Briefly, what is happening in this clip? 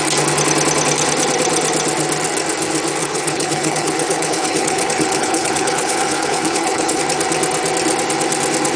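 Singer 201 electric sewing machine running steadily as it stitches.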